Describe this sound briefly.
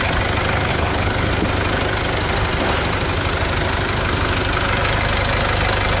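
SsangYong Korando's common-rail diesel engine idling steadily, heard close up with the hood open.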